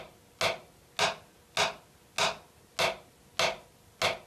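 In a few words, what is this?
drum practice pad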